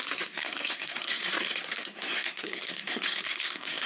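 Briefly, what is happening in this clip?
Oreo cookies being crunched and chewed close to the microphone, a steady run of short crisp bites and chews.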